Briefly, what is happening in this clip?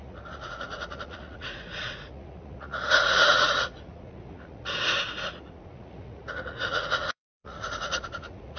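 Heavy-breathing meme audio: a person panting in short, quick breaths, with one longer, louder gasping breath in each pass.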